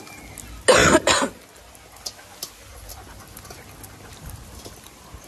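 A loud double cough about half a second in, then faint scattered clicks and ticks of Malinois puppies eating from a steel bowl.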